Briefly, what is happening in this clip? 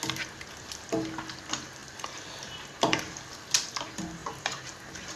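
A ladle stirring chicken in a thick tomato masala in a stainless-steel pot, scraping and knocking against the metal now and then, over a faint sizzle.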